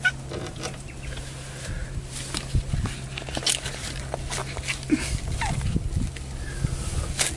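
Handling noise from a whiting being laid and held on a plastic measuring mat: scattered knocks, clicks and rustles, with a few short squeaks, over a steady low hum.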